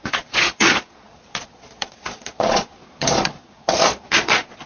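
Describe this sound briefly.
Aerosol spray-paint can spraying in short hissing bursts.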